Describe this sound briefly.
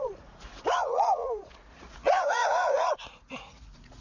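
A dog whining and yelping.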